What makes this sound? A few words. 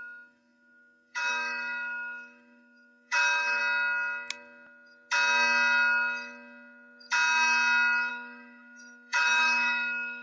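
church bell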